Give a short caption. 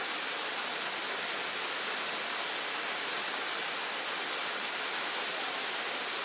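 Bigar waterfall: water pouring over moss-covered rock into a pool, a steady rushing hiss.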